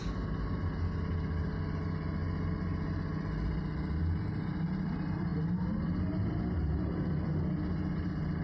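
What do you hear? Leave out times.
Cabin noise of a Škoda 14Tr trolleybus on the move: a steady hum and rumble from the running gear and body.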